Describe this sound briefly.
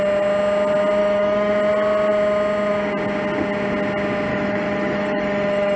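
Electric motor and propeller of an FPV flying wing, heard close up through the onboard camera: a loud, steady whine with many harmonics.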